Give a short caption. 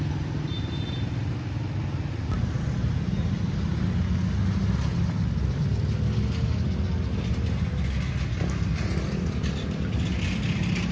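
Street traffic: motor vehicle engines running, a steady low drone.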